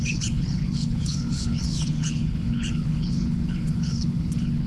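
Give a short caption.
Many birds chirping and calling in quick, short notes, some overlapping, over a steady low hum.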